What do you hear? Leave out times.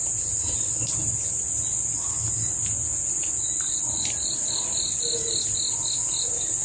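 Insects trilling in a steady high-pitched chorus.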